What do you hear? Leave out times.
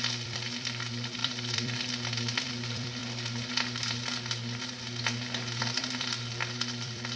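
Sliced red onions frying in oil in a pan, sizzling and crackling steadily. A steady low hum runs underneath.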